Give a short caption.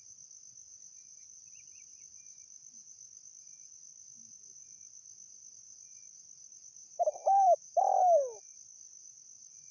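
Spotted dove cooing.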